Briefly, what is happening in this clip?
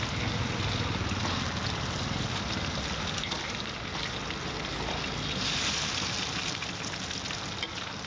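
Street-stall cooking ambience: food sizzling in a frying pan over steady road-traffic noise, with a few short sharp clicks.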